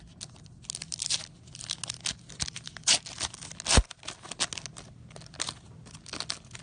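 Plastic trading card pack wrapper being torn open and crinkled by hand: a run of crackling rips and rustles, with one sharp snap about four seconds in.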